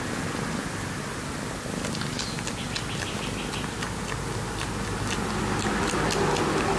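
A cat purring steadily while she suckles on her own paw, with small, irregular clicks from the suckling from about one and a half seconds in. She does this when relaxed and content.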